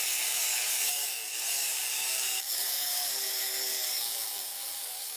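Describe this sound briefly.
Milwaukee cordless electric ratchet with a 10 mm deep socket running, spinning nuts down the long threads of U-bolts, in long runs broken by a few brief pauses.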